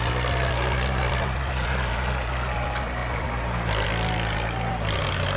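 Diesel farm tractor engines running flat out under full load as two tractors pull against each other, a loud steady low drone.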